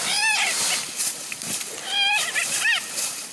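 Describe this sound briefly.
A treeing walker hound fighting a raccoon in dry leaves: rustling and crunching of leaves.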